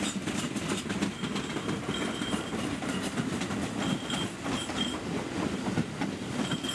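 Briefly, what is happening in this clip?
Pullman Standard R46 subway train rolling into an elevated station.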